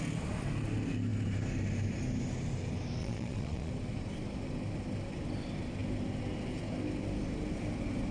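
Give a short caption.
Road traffic on a busy city street.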